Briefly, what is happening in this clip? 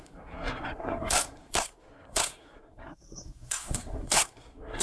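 About ten gunshots from a competitor's firearm in a practical-shooting course of fire. They come as a single shot.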